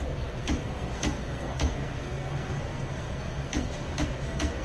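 Shimano XTR hydraulic disc brake lever being flicked repeatedly, each flick a sharp click, about two a second with a pause of about two seconds in the middle. This is a bleed step: flicking the lever agitates the last air bubbles in the brake line so they rise into the reservoir.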